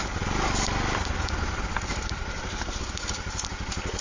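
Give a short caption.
Motorcycle engine running at low speed over a rough gravel and mud track, with scattered sharp clicks and rattles as the bike jolts over loose stones.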